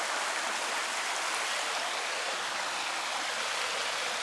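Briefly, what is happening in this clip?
Creek water rushing steadily over a small dam.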